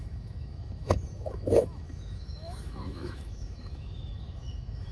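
A few short knocks and scuffs in the first two seconds from a long-tailed macaque moving right at the camera, then faint bird chirps.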